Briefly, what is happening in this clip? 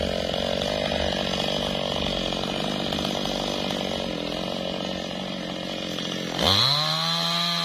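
New West 628 two-stroke chainsaw sawing through lamtoro (leucaena) logs, revving high under load.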